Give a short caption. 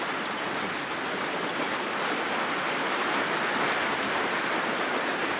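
A shallow river running over a stony bed, making a steady, even rushing.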